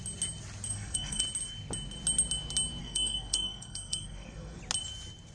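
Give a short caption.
Small metal bell or chime ringing and jangling over and over.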